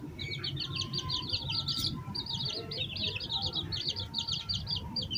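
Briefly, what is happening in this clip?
Baby chicks peeping: a steady stream of rapid, high-pitched peeps that overlap and pause only briefly now and then, over a faint low background hum.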